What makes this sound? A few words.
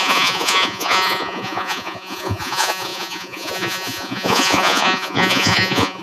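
cooking pot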